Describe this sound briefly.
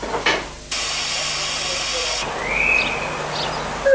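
Steam hissing from a 15-inch gauge miniature steam locomotive.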